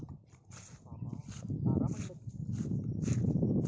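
People's voices calling out over a steady low rumble, which grows louder about one and a half seconds in.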